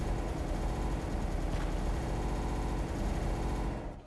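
Loud, dense battle gunfire: continuous machine-gun fire mixed with rifle shots. It thins out about four seconds in and then cuts off abruptly near the end.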